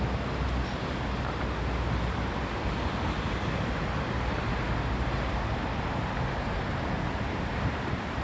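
Steady outdoor background noise: a constant low rumble and hiss with no bird calls standing out.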